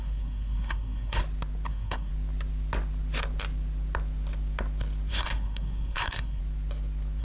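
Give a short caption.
Plastic board-game pawns being picked up, tapped and set down on a Ludo board.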